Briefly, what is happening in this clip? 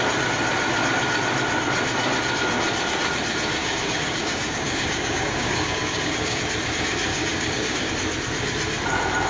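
A rotary veneer peeling lathe runs as its knife peels a continuous thin sheet from a spinning poplar log. The sound is a steady machine whine over a dense rattling clatter.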